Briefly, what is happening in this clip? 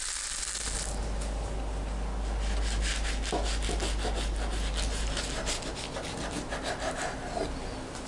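Quesadilla sizzling in a frying pan.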